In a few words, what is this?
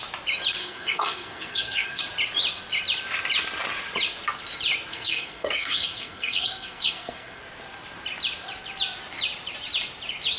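birds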